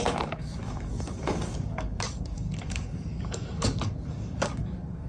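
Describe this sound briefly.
Typing on a computer keyboard: a steady run of irregular key clicks.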